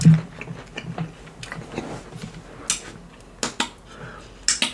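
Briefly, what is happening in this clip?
Close-miked chewing and biting of a fried chicken tender, with wet mouth clicks and small crackles throughout.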